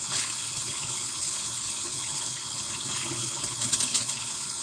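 Kitchen sink tap running steadily while dishes are washed by hand, with a few light clinks of dishware about four seconds in.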